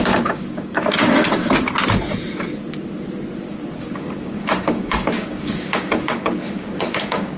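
A scattering of sharp clicks and taps from handling a Keurig single-serve coffee maker and pressing the buttons on its control panel, in small clusters with short pauses between.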